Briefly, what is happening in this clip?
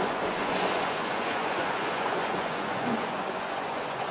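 Ocean surf.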